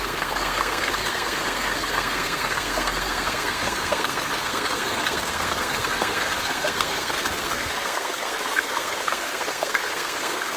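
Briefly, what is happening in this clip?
Water from a small floating pond fountain splashing steadily onto the pond surface, a continuous even trickling.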